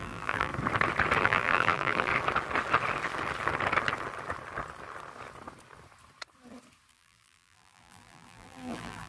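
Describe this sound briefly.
Wind noise on the microphone and road noise from a slowly moving car.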